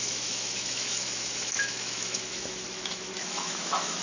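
Ground beef browning in a steel frying pan, sizzling steadily, with whiskey being poured into the hot pan.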